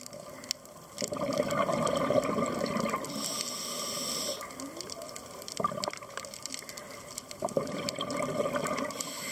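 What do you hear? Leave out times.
Scuba breathing heard underwater.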